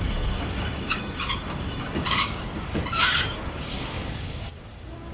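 Train wheels squealing on the rails as the train brakes to a halt: a steady high squeal, then several shorter squeals. About three and a half seconds in there is a burst of hiss lasting about a second.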